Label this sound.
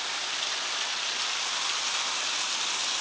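waterfall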